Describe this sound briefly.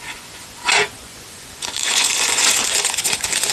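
Clear plastic bags around a plastic model kit's parts runners crinkling as they are handled, in two long stretches separated by a short lull. A single sharp knock comes just before the first stretch, the loudest moment.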